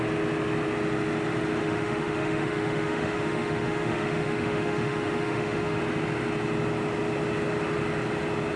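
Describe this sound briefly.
A loud, steady engine-driven drone of fire apparatus running, with a constant hum.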